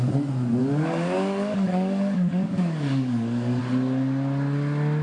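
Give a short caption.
Race car engines revving hard as the cars come through one after another, the engine note climbing and dropping again and again with gear changes and lifts off the throttle.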